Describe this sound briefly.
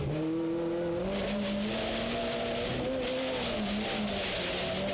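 Inside the cabin of a Super1600 Skoda Fabia rallycross car: its 1.6-litre four-cylinder engine is run hard, the pitch climbing and dropping again and again through the gears.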